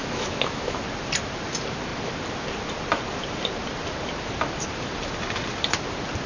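Plastic knife and fork cutting food in a polystyrene takeaway tray, making light, irregular clicks and scrapes, about one or two a second, over a faint steady hiss.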